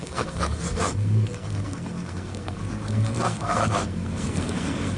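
A pen scratching across paper in several short, faint strokes as a signature is written.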